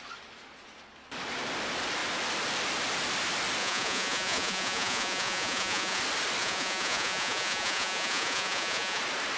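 An eleven-storey concrete building section collapsing during demolition. A sharp crack comes first, then about a second later a sudden, very loud, continuous roar of crashing concrete and rubble that holds steady throughout.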